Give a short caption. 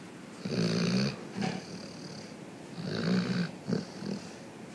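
A dog snoring in its sleep.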